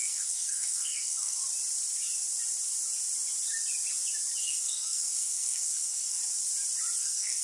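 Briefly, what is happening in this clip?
A continuous high-pitched chorus of insects, steady throughout.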